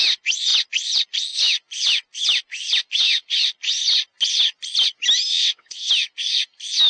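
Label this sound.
fox whistle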